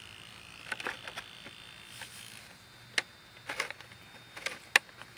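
Scattered hard plastic clicks and taps as the painted body shell is fitted and pressed down onto an RC buggy's chassis, ending in one sharp click.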